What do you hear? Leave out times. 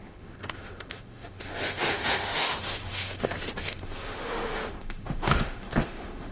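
Cardboard shipping box being torn open by hand: repeated tearing and scraping of cardboard and packing tape, with knocks and thumps as the flaps and contents are handled.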